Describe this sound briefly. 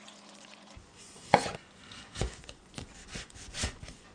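Chef's knife slicing a courgette on a wooden cutting board.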